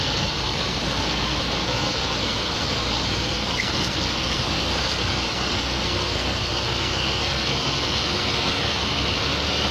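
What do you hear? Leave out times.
MSRTC diesel bus engine running steadily as the bus drives along, heard from inside the driver's cabin next to the engine cover, with an even din of engine and road noise.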